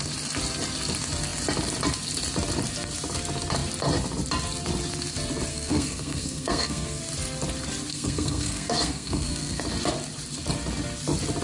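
Chopped red chillies, shallots, garlic and ginger sizzling in hot oil in a wok, with a steady hiss, while a spatula scrapes and knocks against the pan at irregular moments as it stirs them.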